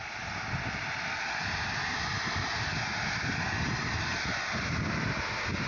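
Gas and drilling mud blowing out of an oil well under pressure, an uncontrolled surge during workover, heard as a loud, steady rushing hiss that swells over the first second and then holds.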